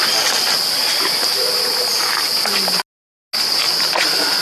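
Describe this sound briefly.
Steady, high-pitched insect chorus droning without a break.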